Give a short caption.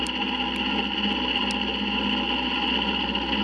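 Vertical milling machine running with an end mill cutting into a steel exhaust flange plate: a steady high whine and lower hum from the spindle and the cut.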